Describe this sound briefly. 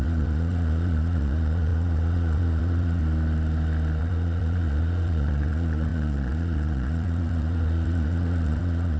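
Piper Colt's four-cylinder Lycoming O-235 engine and propeller droning steadily at climb power, heard from outside the cabin under the wing.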